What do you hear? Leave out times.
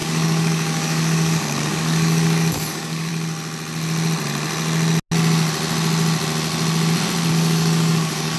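Diesel injection pump test bench running a Bosch inline six-cylinder Mercedes injection pump during calibration.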